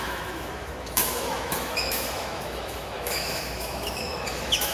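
Badminton rackets hitting a shuttlecock in a rally: sharp hits about every half second to a second, some with a short high ring from the strings, over the steady hum of a large sports hall.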